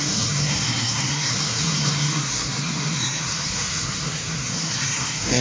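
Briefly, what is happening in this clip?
A motor vehicle engine idling with a steady low hum.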